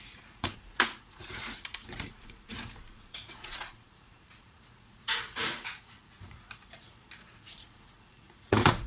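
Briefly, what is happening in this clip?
Clicks, knocks and rattles of a computer power supply and its cables being handled and connected while the power supply is swapped for an older one, with a few louder knocks spread through.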